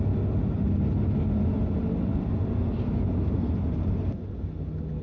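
Nagoya Guideway Bus running, a steady low engine rumble with a hum, heard from inside the bus. The sound drops abruptly to a quieter level about four seconds in.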